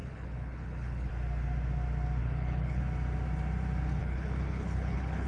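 A small pickup's four-cylinder engine running under way, heard from inside the cab: it eases off briefly at the start, then pulls steadily again. A faint thin whine, slowly rising in pitch, sits above the engine from about one and a half seconds in.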